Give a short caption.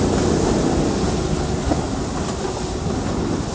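EF81 electric locomotive propelling a rake of 24-series sleeper coaches slowly along the track: a steady rumble of steel wheels on the rails that eases off slightly as the train moves away.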